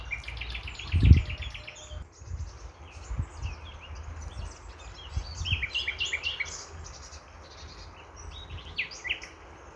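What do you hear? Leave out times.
Small birds chirping and calling in quick repeated notes over a steady low outdoor rumble, with a few dull thumps.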